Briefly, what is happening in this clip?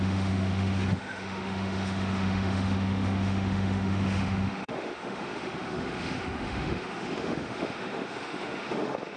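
Diesel engines of heavy long-reach hydraulic excavators running under load, with a continuous rumble and noise.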